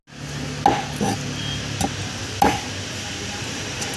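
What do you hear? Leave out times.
Scattered sharp knocks and clicks of a boti blade cutting through poultry on a wet wooden board.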